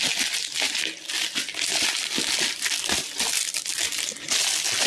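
Thin plastic packaging crinkling and crackling continuously as hands tear it open and pull a small case out of its plastic wrap.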